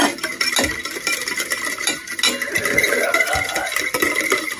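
Metal spoons stirring and scraping around stainless steel bowls, with a few sharp clinks of spoon on bowl, the loudest just after the start. Several spoons are beating a mix of coffee, sugar and hot water by hand to whip it.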